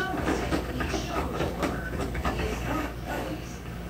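A Chihuahua chewing and mouthing a plush toy: faint, irregular rustling and soft chewing clicks. The squeaker inside does not sound; she is hunting for it but cannot make it squeak.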